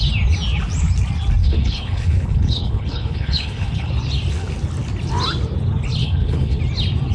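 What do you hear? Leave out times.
Small birds chirping and singing in quick, short notes throughout, over a steady low rumble.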